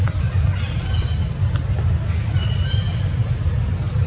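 Short, high-pitched animal calls, each a few clear tones stacked together, repeating every second or two over a steady low rumble.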